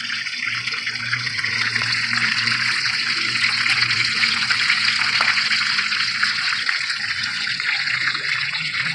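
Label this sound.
frying fish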